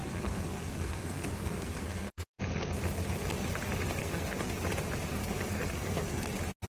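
Water with herbs at a rolling boil in a saucepan, bubbling and crackling steadily. The sound drops out briefly about two and a half seconds in and cuts off suddenly near the end.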